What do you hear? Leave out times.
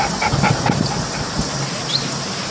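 Outdoor ambience.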